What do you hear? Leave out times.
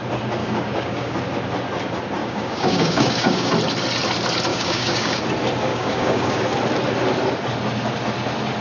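Steady roar of a commercial kitchen's gas burners and extraction, with a constant low hum.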